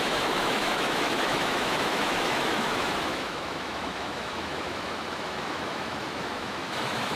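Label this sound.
river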